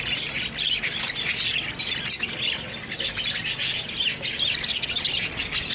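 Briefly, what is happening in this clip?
A flock of caged budgerigars chirping and chattering nonstop, many birds at once.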